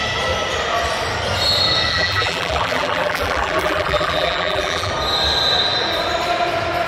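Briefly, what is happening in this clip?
Basketball bouncing on a hardwood gym floor in a large echoing hall.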